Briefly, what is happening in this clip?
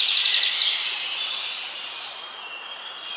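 Several birds singing and calling over one another, with high chirps and short whistles.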